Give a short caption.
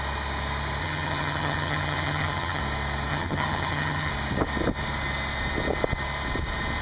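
Crane's engine running steadily under load while it holds a heavy rooftop air-conditioning unit aloft: a loud, even, low hum.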